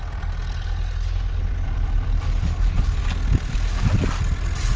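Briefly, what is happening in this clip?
A heavy machine's engine running steadily.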